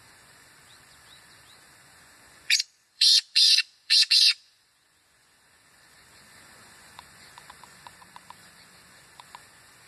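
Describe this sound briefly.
Black francolin calling.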